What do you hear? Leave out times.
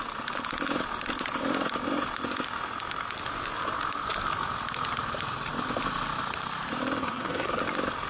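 Off-road enduro motorcycle running while being ridden, a steady engine drone with many scattered clicks and crackles throughout.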